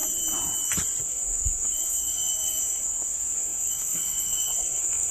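A steady, high-pitched insect chorus, crickets or similar, trilling without a break. There is a faint click about a second in and a few low thumps near the end.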